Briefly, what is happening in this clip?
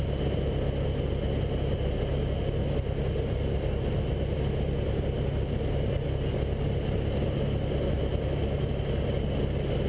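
Helicopter in flight heard from inside the cabin: rotor and engine running steadily, a loud, even noise heaviest in the low end, with no change through the stretch.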